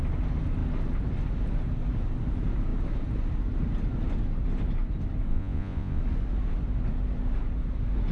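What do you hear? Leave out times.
Bus driving along, heard from the driver's position: a steady, loud low engine hum and road rumble.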